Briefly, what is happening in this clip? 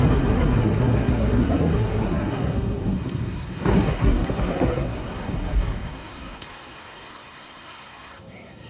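Thunderstorm: rolling thunder over steady rain.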